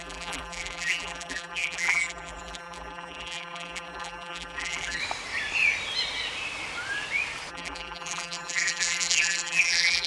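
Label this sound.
songbird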